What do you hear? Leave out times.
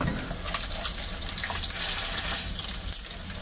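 Salmon fillet and sliced garlic sizzling and crackling steadily in hot butter in a nonstick pan. A few times a plastic spatula scrapes the pan and turns the fillet.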